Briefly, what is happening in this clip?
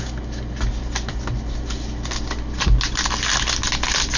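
Clear plastic wrapper of a trading-card cello pack crinkling as it is handled and torn open.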